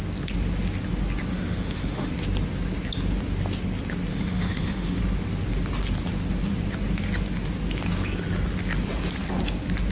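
A kitten chewing and biting chopped hard-boiled egg, with soft, irregular clicks of mouth and teeth.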